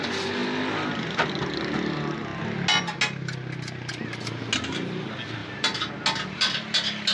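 Metal spatula striking a flat iron griddle in quick sharp clacks, about three to four a second, in the last third. Before that, a steady engine-like drone of nearby motor traffic is the main sound.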